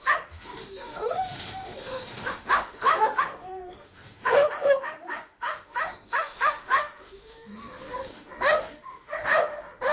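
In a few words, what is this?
dog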